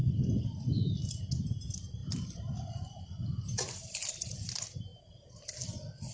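Cast net being handled and gathered by hand: the mesh rustles, with scattered sharp clicks and clinks from its weighted edge, over a low rumble.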